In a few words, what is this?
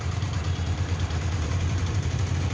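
vehicle engine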